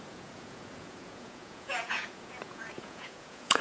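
A child's voice, faint and thin, coming through a smartphone's speaker over a video call: a brief spoken answer about two seconds in, with near silence around it.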